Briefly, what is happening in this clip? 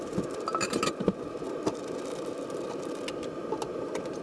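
Fork mashing boiled sweet potatoes in a foil pan: irregular scrapes, squishes and clicks against the aluminium, with a plastic bag rustling as sugar is shaken out, over a steady background hum.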